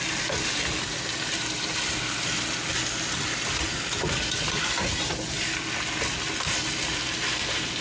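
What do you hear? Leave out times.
Pork hocks sizzling in oil as they are sautéed with onion, ginger and garlic in a pot, with the scrape and knock of a spatula against the pot as they are stirred now and then.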